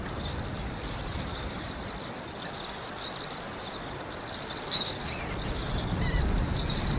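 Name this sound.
sea waves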